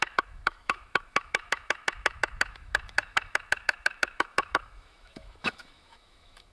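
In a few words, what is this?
wooden baton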